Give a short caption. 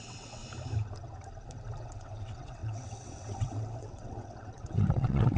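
Scuba diver breathing underwater through an open-circuit regulator: a hissing inhale.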